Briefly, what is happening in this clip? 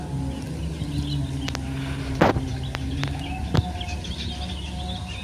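Birds chirping over a steady low outdoor hum, with a few sharp clicks.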